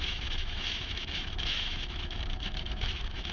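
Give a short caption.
Mercedes-Benz 300 SL under way, heard from a camera mounted outside on its flank: a steady rush of wind and road noise over the microphone, with the car's straight-six engine running underneath.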